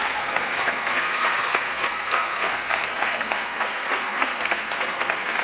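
Audience applauding steadily, a dense crowd of clapping hands.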